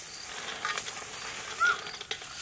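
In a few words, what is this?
falling nuts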